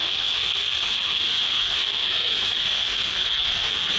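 Steady hiss of escaping steam from a steam locomotive, even and unbroken.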